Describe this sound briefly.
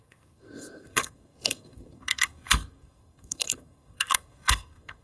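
6.5 Grendel cartridges being pushed one by one into a metal AR-15 magazine.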